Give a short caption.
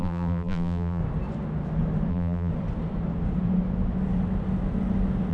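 Wind buffeting the microphone and tyre noise while riding a bicycle along a city sidewalk, with cars passing in two swells.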